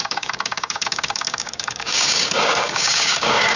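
Laptop keyboard keys tapped very rapidly, a fast run of clicks for about two seconds. After that come three louder rushes of noise, each lasting under half a second.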